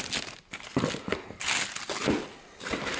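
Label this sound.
plastic wrap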